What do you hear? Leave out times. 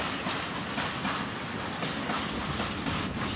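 Freight train of open wagons rolling past at speed.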